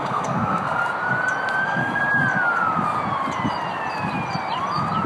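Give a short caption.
A siren wailing slowly.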